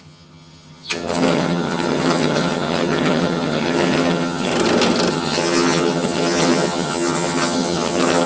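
Benchtop drill press switched on about a second in and running steadily as its bit is fed down through a cedar board to drill a hole.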